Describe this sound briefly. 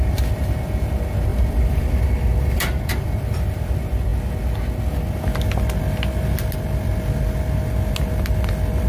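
Split air-conditioner outdoor unit running with its Mitsubishi rotary compressor on a fresh R22 charge: a steady low hum with a steady tone.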